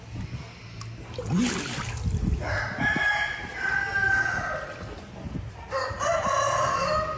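A rooster crowing twice, each crow a long pitched call of about two seconds, after a brief sharp noise near the start.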